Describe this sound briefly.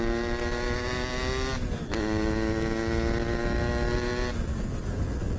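Yamaha F1ZR's 110 cc two-stroke single-cylinder engine pulling hard under acceleration.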